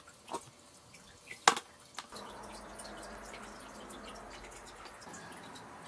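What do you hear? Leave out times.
Maltese puppy yapping.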